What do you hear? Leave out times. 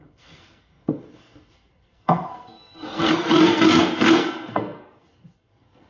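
Cordless drill driving a screw into two-by-four lumber: a short burst.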